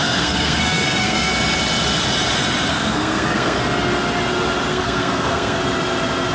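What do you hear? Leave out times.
Tracked main battle tanks driving past and turning on an asphalt street: a heavy engine rumble with their steel tracks squealing, the squeals gliding up and down in pitch.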